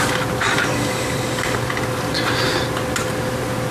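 Hands handling an LED light panel in its plastic housing: a few light, scattered clicks and taps, the sharpest about one and a half and three seconds in.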